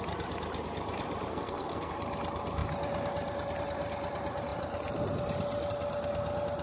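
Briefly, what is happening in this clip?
Massey Ferguson 135 tractor engine running steadily, driving a sugarcane roller crusher through a PTO shaft. The crusher's gears and rollers clatter quickly as cane stalks are fed in, over one steady whining tone.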